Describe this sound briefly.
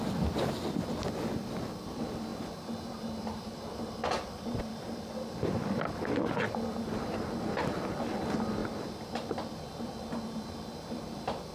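Close handling noise from a concealed camera.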